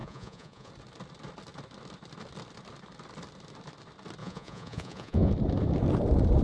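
Rain falling on window glass: a steady hiss peppered with many small drop ticks. About five seconds in it cuts abruptly to loud, low wind buffeting the microphone.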